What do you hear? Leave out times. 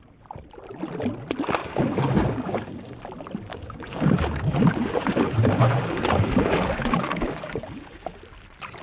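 Water splashing and sloshing in a shallow river as a hooked fish thrashes at the surface, in uneven bursts with many sharp splashes. The sound changes abruptly a few times.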